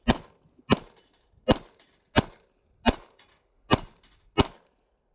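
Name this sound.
pistol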